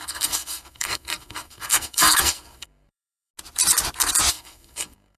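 A fountain pen nib scratching across paper, writing a looping signature in a run of short, faint strokes. The strokes pause for under a second about three seconds in, then resume before stopping a little after four and a half seconds.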